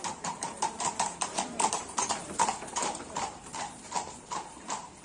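Hooves of a pair of horses pulling a carriage, clip-clopping on brick paving in an even beat of about four or five clops a second.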